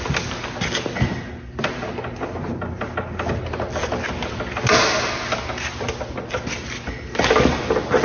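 Blocks of bait being handled and set down on a stainless steel table: soft scrapes and taps, with one sharp knock about four and a half seconds in and a few lighter knocks near the end.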